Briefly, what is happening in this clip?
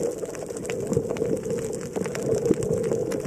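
Underwater sound picked up by a camera in a waterproof housing: a steady, muffled water rush with a dense crackle of small clicks.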